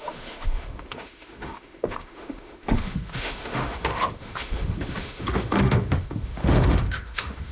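Knocks, clunks and rustling from hands working at a metal dog box on a pickup's bed, with hunting hounds caged inside; the handling gets busier and louder from about a third of the way in.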